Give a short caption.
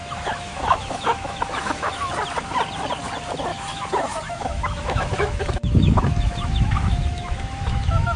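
A flock of chickens clucking and calling while feeding, with many short ticks.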